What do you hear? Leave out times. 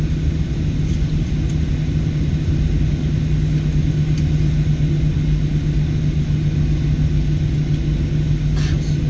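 Cabin noise inside a Boeing airliner taxiing after landing.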